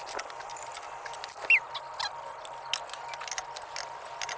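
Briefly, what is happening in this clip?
Scattered metallic clicks and clinks of a lug wrench and lug nuts being worked on a truck wheel, irregular and sharp.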